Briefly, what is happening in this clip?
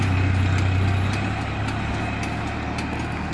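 A road vehicle passing close by.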